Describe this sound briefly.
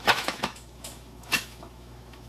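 Irregular metal clinks and clanks as the metal rim of an old wood-spoke car wheel is handled and worked loose around the valve stem.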